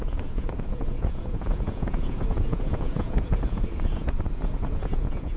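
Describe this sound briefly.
A car driving at highway speed: steady low road and wind rumble, with crackling wind buffeting on the microphone.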